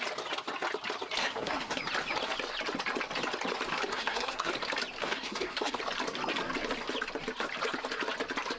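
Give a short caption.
Chickens clucking.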